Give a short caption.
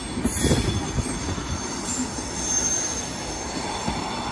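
DSB class EB (Siemens Vectron) electric locomotive hauling a rake of double-deck coaches past at close range: a loud, steady rumble of wheels on rails that swells and fades in pulses as the bogies go by.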